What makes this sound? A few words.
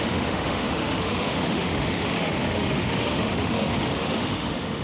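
ocean surf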